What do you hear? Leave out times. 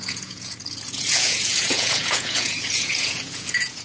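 Handling sounds with glassware.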